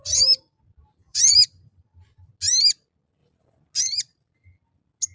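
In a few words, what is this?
sunbird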